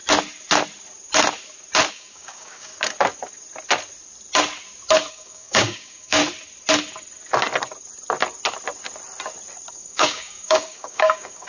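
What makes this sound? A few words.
chopping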